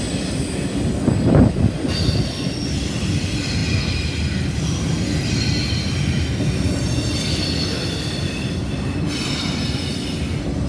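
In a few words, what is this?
freight train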